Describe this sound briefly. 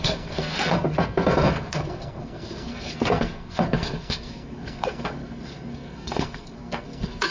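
Metal fork clinking and scraping against a stainless steel mixing bowl while turning seasoned steaks in their marinade: irregular knocks and clicks throughout.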